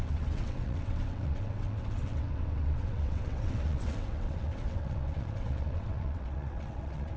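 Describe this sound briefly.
Scania N230UD double-decker bus heard from inside the passenger saloon while under way.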